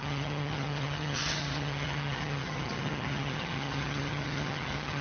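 Fire engine's motor running with a steady low drone over the rushing noise of the fire and hose streams, a short sharp hiss about a second in; the sound cuts off suddenly near the end.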